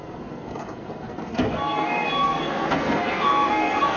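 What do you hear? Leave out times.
Cabin running noise of an Okinawa Urban Monorail (Yui Rail) 1000-series train.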